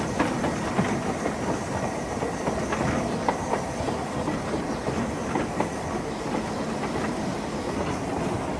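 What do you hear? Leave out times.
Ffestiniog Railway steam locomotive Welsh Pony running, heard close up from its tender: a steady running noise with the clatter of the wheels.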